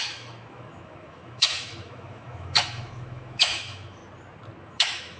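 Indian ringneck parakeet giving five short, sharp screeches, spaced a second or so apart.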